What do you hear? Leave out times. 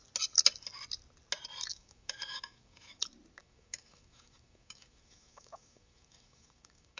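Close-up eating sounds: a person chewing, with wet mouth clicks and smacks.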